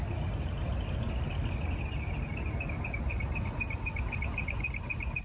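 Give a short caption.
Large bus's diesel engine running at low speed as it drives slowly past.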